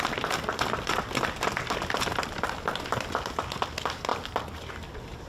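Small crowd applauding, each clap sharp and distinct, dying away about four and a half seconds in.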